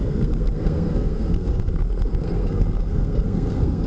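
A steady low rumble of road and engine noise inside the cabin of a van driving along a road.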